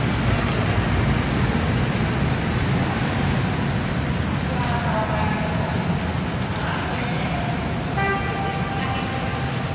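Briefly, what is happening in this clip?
Steady low rumble of street traffic.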